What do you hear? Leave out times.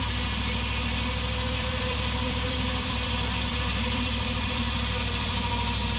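Engine of a sled-mounted circular ice saw running steadily as its blade cuts through pond ice.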